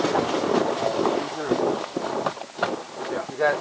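Indistinct men's speech for the first couple of seconds, then a few sharp clicks, the clearest one about three seconds in.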